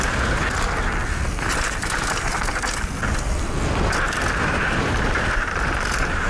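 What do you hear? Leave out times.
Downhill mountain bike ridden fast down a dirt trail: wind on the microphone, tyres on loose dirt, and the bike rattling over bumps.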